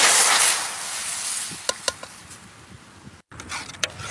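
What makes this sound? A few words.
sizzling tadka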